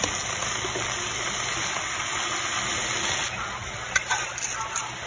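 Hot oil sizzling in a frying pan under a heap of fresh spinach leaves piled onto sautéed tomatoes and onions. The sizzle drops off a little about three and a half seconds in, and a few light clicks follow.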